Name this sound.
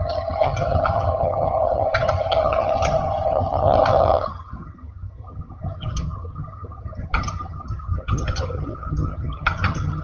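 lawn mower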